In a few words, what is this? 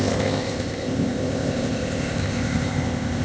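motorcycle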